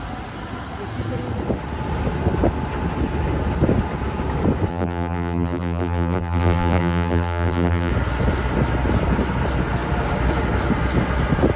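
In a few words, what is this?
jeep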